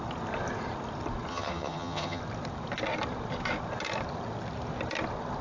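Blue-handled hand tool working the loose nuts on a hand-crank winch: a handful of short, sharp metal clicks and clinks, irregularly spaced, the loudest about three and a half and four and a half seconds in.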